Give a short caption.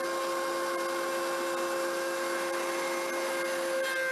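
Benchtop thickness planer running with a steady motor whine.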